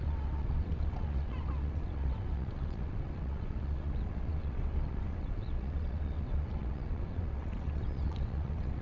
Entrada a la dársena de Fuengirola a las 6.45 de la mañana/ entry to the Fuengirola dock at the 6:45 am
Fuengirola, Spain, 18 July 2012